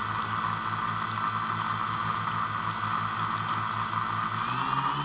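Twin-motor RC airplane's motors and propellers running at low throttle: a steady high whine over a regular pulsing throb. About four and a half seconds in, the pitch rises as the throttle is opened.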